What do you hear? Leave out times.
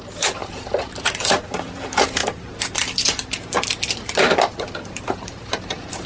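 Blue packing tape being peeled and pulled out of a Silhouette Cameo 4 cutting machine by hand: irregular crinkles, taps and sharp clicks of tape and fingers against the machine's plastic housing and roller bar, with a few louder clicks. A faint steady hum runs underneath.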